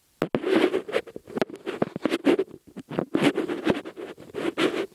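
Irregular bursts of rubbing, scraping and knocking right against the microphone, with many small clicks: handling noise as the recording phone is moved and set down.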